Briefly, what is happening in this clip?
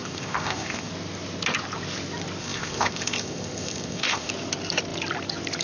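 Kayak paddling: a double-bladed paddle dips and pulls through calm water, with irregular drips, small splashes and knocks. A steady low hum runs underneath.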